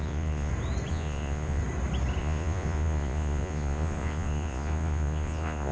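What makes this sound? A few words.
construction machinery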